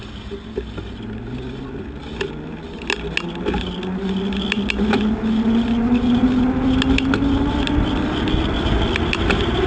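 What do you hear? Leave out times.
A vehicle setting off and gathering speed.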